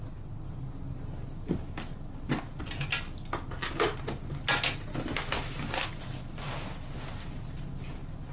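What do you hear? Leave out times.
Irregular clicks, taps and knocks of a metal hockey-card tin being handled and opened by hand.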